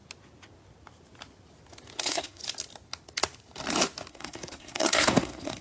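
A Prizm basketball trading card pack's wrapper being torn open and crinkled by gloved hands. After a quiet start, tearing and crinkling begins about two seconds in and runs for about four seconds.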